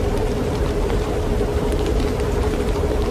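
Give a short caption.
Recorded rain: an even hiss of falling rain with scattered drop taps, over a steady single tone.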